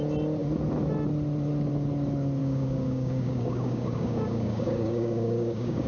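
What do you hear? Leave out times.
Benelli 600i's inline-four engine running steadily at a fairly high engine speed.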